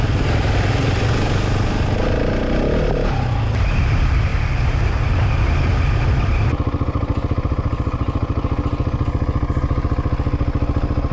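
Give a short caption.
Dual-sport motorcycle engine running under way with wind rush, heard from on the bike. The sound shifts abruptly a few times where clips are cut together.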